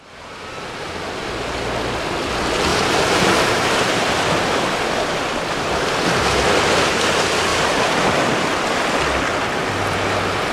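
Small ocean waves washing in and breaking over a low, rocky shoreline: a steady rush of surf that fades in over the first couple of seconds.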